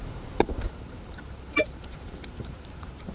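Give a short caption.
A few faint, scattered clicks and taps of hands handling a metal lens mount and camera body.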